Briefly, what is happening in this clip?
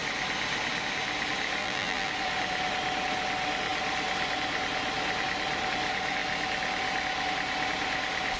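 Sawmill band saw running steadily as its blade rips lengthwise through a knotty teak log, a constant loud machine noise with a faint high whine.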